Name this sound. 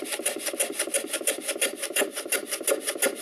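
hand plane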